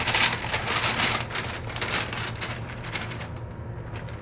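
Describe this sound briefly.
Rustling and rasping handling noise from a nylon jacket and paper being handled at a fax machine. It comes in uneven bursts.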